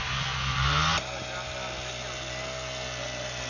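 Honda three-wheeler's engine running in the distance, its pitch rising as it revs. About a second in, the sound cuts abruptly to a small engine idling steadily.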